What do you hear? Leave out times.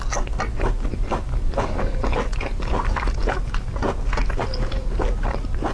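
Close-miked eating: a person biting and chewing a crunchy food.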